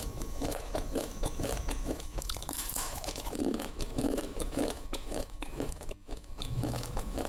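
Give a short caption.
Close-miked biting and chewing of crunchy peanut brittle: dense, repeated crunching and crackling.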